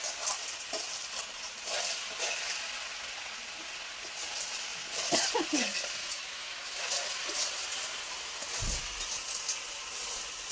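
Snails frying in oil in a metal kadhai over a wood fire, sizzling steadily, with scrapes and clicks of stirring. A low thud comes about eight and a half seconds in.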